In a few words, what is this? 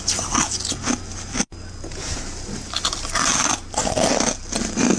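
frost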